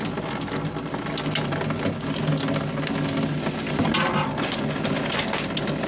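Engine coolant pouring and splashing into a catch pan from an opened thermostat housing under a Subaru EJ22 engine, with small clicks and knocks of tools and parts and a louder clatter about three and a half seconds in.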